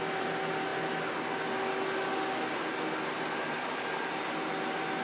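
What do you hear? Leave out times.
Steady machine whir with several held tones from a running Mazak Quick Turn Nexus 200 II CNC lathe, unchanging throughout.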